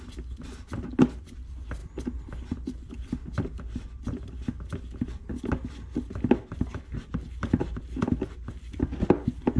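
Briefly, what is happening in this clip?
Hand tools clicking and knocking on metal as the carburetor's intake clamp is tightened.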